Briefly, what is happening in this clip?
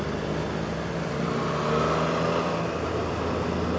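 Motorcycle engine running on the move, revs rising and falling, over steady wind noise.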